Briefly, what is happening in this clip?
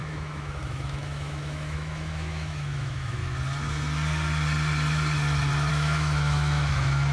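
Small snowmobile engine running steadily.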